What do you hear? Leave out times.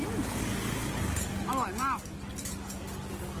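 Busy street ambience: motor-vehicle engine noise with a steady low hum throughout, and scattered voices of people nearby.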